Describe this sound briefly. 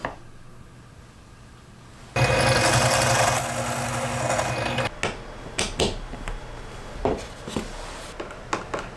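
Wood screws driven by hand with a screwdriver through steel hinges into plywood: a long run of sharp clicks and wooden knocks.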